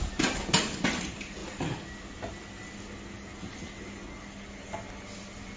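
Cardboard box and plastic packaging being handled: a few quick rustles and knocks in the first two seconds, then only a faint steady hum.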